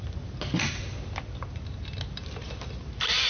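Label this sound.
electric screwdriver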